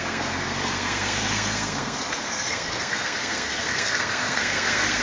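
Steady motor-vehicle noise: a low engine hum that eases off about two seconds in and comes back stronger near the end.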